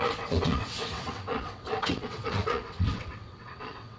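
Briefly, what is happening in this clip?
German Shepherd dog panting faintly in short, uneven bouts.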